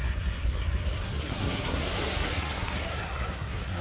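Wind buffeting the microphone in a steady low rumble, with small waves washing over shoreline rocks.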